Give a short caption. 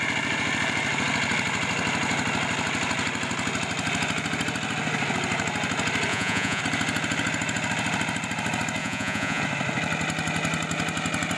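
Single-cylinder diesel engine of a Kubota G3000 two-wheel hand tractor running steadily while it pulls a plough through deep flooded paddy mud.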